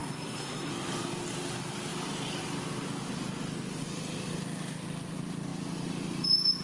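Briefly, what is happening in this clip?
Steady low hum of a motor vehicle engine.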